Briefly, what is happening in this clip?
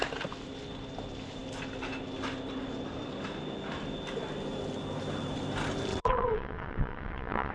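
Mountain bike descending a muddy woodland trail: wind buffeting the bar-mounted camera's microphone, with tyres rolling on wet dirt and the bike rattling over the ground. It starts fairly quiet with a steady hum.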